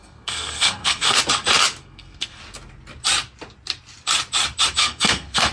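A rubber coolant hose being worked and twisted onto a radiator neck, rubbing and scraping in quick, irregular strokes that start about half a second in.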